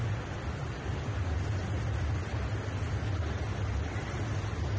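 Volcanic steam vents (fumaroles) hissing in a steady rush, with wind buffeting the microphone in a low, uneven rumble.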